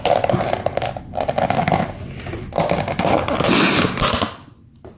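Thin plastic deli-cup lid being pried off its container, crackling and creaking in short stretches, loudest about three and a half seconds in.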